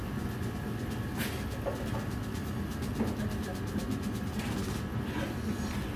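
Steady loud rumble of a commercial kitchen's extraction hood and burners, with a few sharp clanks of metal cookware, the strongest about a second in, and a fast run of clicks from about three to four seconds in.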